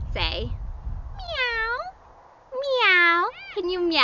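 Cat meowing twice, two drawn-out meows about a second apart, each dipping and then rising in pitch.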